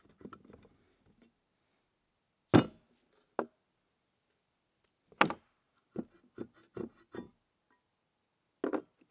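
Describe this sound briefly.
Scattered sharp clinks and knocks of the cast-iron parts of a mechanical floor jack being handled on a wooden bench.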